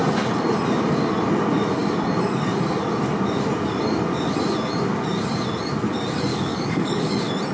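Düwag TW6000 tram rolling past close by, its wheels running on the rails with a steady rumble and a high wavering squeal that comes and goes about twice a second.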